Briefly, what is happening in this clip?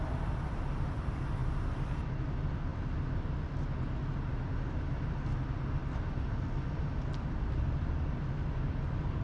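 Semi-truck's diesel engine idling with a steady low rumble.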